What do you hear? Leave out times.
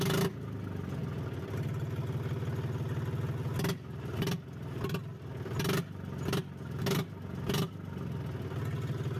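Mahindra 275 DI XP Plus tractor's three-cylinder diesel engine running with its silencer removed, straight from the open exhaust pipe.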